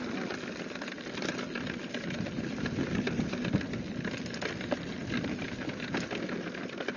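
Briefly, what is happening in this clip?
Mountain bike descending fast on a dirt singletrack: wind rushing over the camera's microphone, tyre noise on the dirt and frequent clicks and rattles from the bike.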